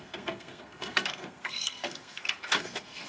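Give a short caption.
Boat trailer jockey wheel being wound by its crank handle, the screw mechanism giving a string of uneven metal clicks and rattles.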